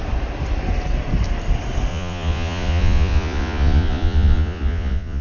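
Wind rumbling on a small handheld camera's microphone on a moving bicycle, with street traffic noise; the rumble eases near the end.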